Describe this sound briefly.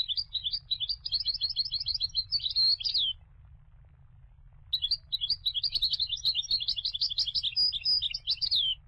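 European goldfinch singing.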